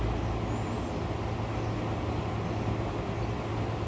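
Steady low background rumble and hum with a faint hiss over it, unchanging, with no distinct events.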